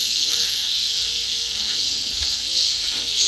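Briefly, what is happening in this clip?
Insects chirping in a steady high chorus.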